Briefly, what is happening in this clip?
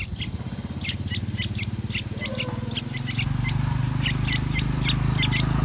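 Stripe-throated bulbul nestlings begging in runs of rapid, very high chirps as the parent comes to feed them, over a steady high-pitched insect drone.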